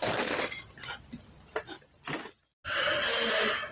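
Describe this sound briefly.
Clear plastic bag of long krupuk crackers crinkling in the hands in several bursts.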